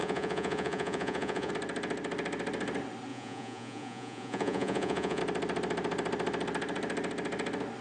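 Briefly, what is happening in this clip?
Milling machine running with an offset boring head cutting a steel drill-rod cam blank.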